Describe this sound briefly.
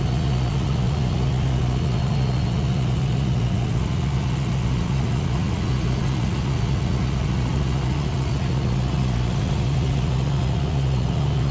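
Helicopter engine and rotor noise heard inside the cabin in flight: a loud, steady drone with a strong low hum.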